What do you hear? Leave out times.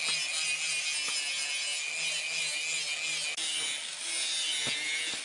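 Electric angle grinder grinding the steel blade of a machete, a dense high hiss over the steady whine of the motor.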